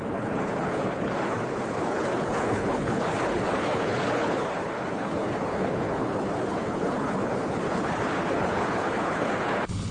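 Ocean surf breaking and washing up a beach, a steady rush of waves that cuts off suddenly near the end.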